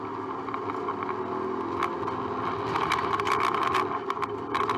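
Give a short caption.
Subaru Impreza rally car's flat-four engine heard from inside the cabin at stage pace, revving up and down.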